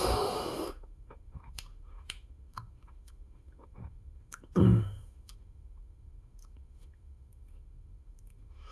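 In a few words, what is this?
slurping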